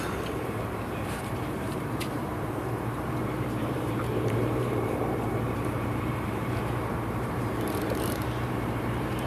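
Steady low engine hum that does not change, over even outdoor background noise, with a few faint ticks.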